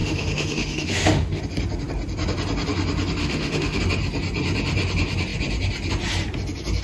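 Colored pencil shading on paper: a faint, steady scratching of rapid small strokes, with a slightly louder scrape about a second in and again near the end.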